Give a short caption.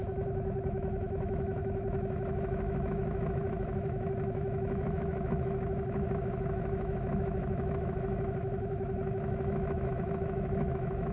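Small boat's outboard motor running steadily at cruising speed, with an even drone and a low rumble.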